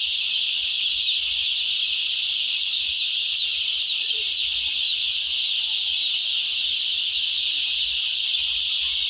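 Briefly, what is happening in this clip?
A mass of day-old chicks peeping together, a dense, steady high-pitched chorus of countless overlapping cheeps.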